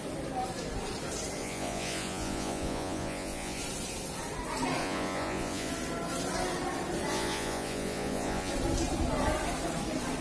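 Indistinct chatter of several people's voices over a steady background hiss, with no clear words.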